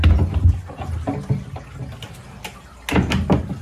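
Hinged plywood lid of a boat bench seat being unlatched and lifted open on stainless steel door hinges: a cluster of wooden knocks and metal clicks at the start, a few lighter clicks about a second in, and more knocks about three seconds in.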